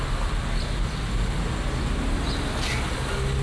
Zhongshan E. Rd., Sihu Township - at the intersection
The main lively area of the village, traffic Sound, Bird sound
Yunlin County, Taiwan, 8 May 2018